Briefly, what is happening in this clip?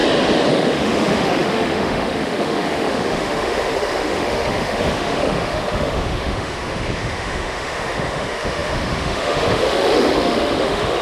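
Small sea waves breaking and washing up a pebble beach.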